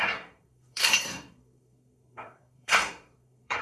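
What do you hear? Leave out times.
Glass tumblers and dishes clinking and knocking as they are lifted out of a dishwasher's wire racks and set down on a countertop: a long irregular string of clinks, some with a short glassy ring, over a low steady hum.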